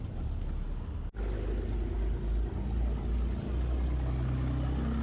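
Boat engine running close by, a steady low drone, broken briefly by a cut about one and a half seconds in; its pitch rises a little in the last couple of seconds.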